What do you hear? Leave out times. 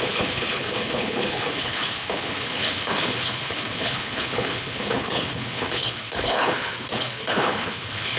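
Onion-tomato masala paste sizzling in oil in a stainless steel pan while a steel spatula stirs and scrapes it round the pan in repeated, irregular strokes. This is the paste being fried with constant stirring.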